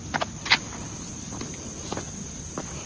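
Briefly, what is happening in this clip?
A toddler's sneakers tapping and scuffing on concrete as he pushes a balance bike along with his feet, an irregular run of soft footsteps. A steady high insect buzz runs underneath.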